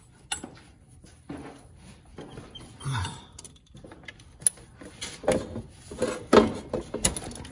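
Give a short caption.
Socket ratchet working the oil pan drain bolt loose: irregular clicks and metallic knocks as the ratchet is worked and repositioned.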